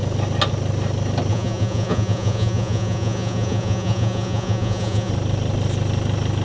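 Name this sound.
truck engine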